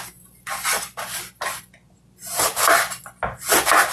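Kitchen knife cutting through an eggplant on a wooden cutting board: a series of short cutting strokes, with two sharp knocks of the blade on the board near the end.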